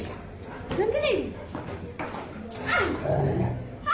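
Pet dog barking twice in play, two short calls about two seconds apart.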